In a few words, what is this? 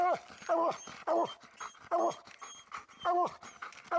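dog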